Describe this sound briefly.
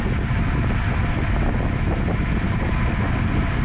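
Steady, loud wind rush on the microphone of a camera mounted on a road bicycle riding along a paved road, with rumble from the road surface.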